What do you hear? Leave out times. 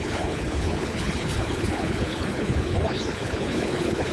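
Czech class 451/452 'Žabotlam' electric multiple unit pulling out and gathering speed, heard from the open window with the rumble of the running gear and rushing air growing louder. Wheels clack over rail joints.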